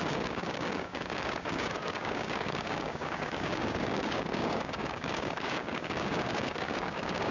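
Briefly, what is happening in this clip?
Wind rushing over the microphone at road speed, with the BMW R1100RT's boxer-twin engine running underneath.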